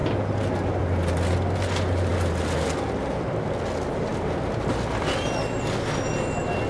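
Cabin sound of a Volvo 8400 low-floor city bus under way: the diesel engine's drone under the steady rush of the air-conditioning blower. The engine's low hum drops away about two and a half seconds in, and faint high whistling tones come and go near the end.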